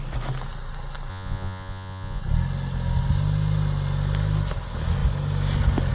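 Ford Bronco's 2.3-litre four-cylinder engine running at low revs as it crawls over a deep rut on a dirt trail, getting louder about two seconds in, with scattered crackles and clicks of the tyres on dirt and stones.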